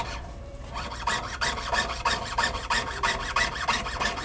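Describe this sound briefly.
Jeweler's saw blade cutting through a small sheet-metal pendant on a wooden bench pin, a steady run of rasping back-and-forth strokes.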